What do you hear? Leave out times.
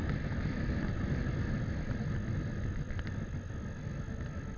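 Jet airliner landing, heard from inside the cabin: a steady deep rumble of the engines and the wheels on the runway.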